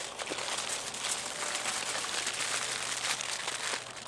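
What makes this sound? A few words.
aluminium foil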